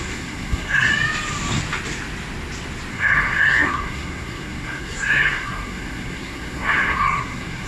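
Cat meowing: four short, faint meows about every two seconds, each bending up and then down in pitch.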